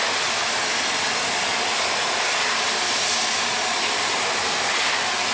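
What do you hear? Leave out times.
Canister vacuum cleaner running steadily as its floor nozzle is pushed over the floor: an even rushing noise with a faint steady whine.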